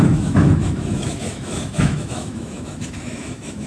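Chalk scratching on construction paper in short, irregular strokes, pressed down hard to lay on colour. It is faint, with the firmer strokes in the first half, one about two seconds in.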